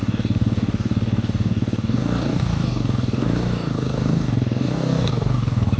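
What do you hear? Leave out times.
Dirt bike engines running under load as the bikes climb a steep forest trail, the pitch rising and falling again and again with the throttle.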